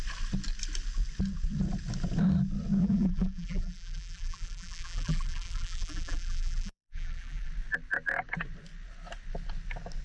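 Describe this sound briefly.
Water sloshing and knocking around a GoPro camera held under shallow sea water. It is heard muffled over a steady low rumble, with irregular surges and small clicks.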